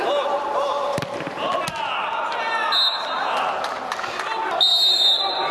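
Football players shouting and calling to each other during indoor play, with a few sharp thuds of the ball being kicked, in a large inflated dome hall.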